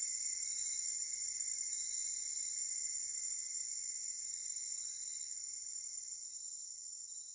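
Steady, high-pitched insect chorus, slowly fading out over the last few seconds.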